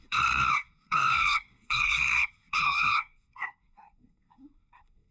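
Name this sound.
cat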